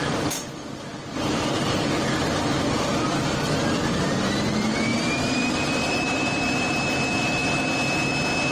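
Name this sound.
drilling rig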